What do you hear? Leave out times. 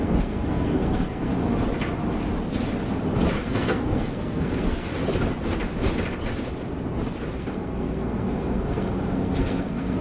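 Cabin sound of a 2006 MAN Lion's City NG313 CNG articulated city bus under way: a steady engine and road rumble with frequent short knocks and rattles.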